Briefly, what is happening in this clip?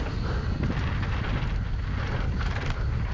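Wind rushing and buffeting over the microphone of a downhill mountain bike descending a dirt trail at speed. Tyre noise and scattered knocks and rattles come from the bike over the bumps.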